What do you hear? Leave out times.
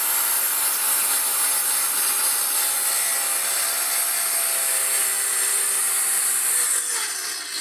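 Portable electric circular saw spinning up and cutting across a wide wooden board: a steady high whine of the motor with the rasp of the blade through the wood.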